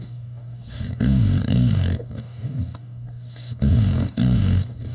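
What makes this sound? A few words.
dog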